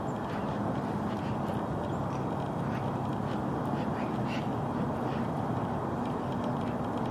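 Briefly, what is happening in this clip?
Steady outdoor background noise, an even hiss and rumble.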